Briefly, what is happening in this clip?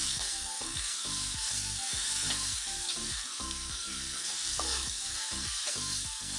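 Sliced pork sizzling as it is stir-fried in hot oil and red curry paste in a wok, the curry paste already fried until fragrant. A metal spatula scrapes and knocks against the pan.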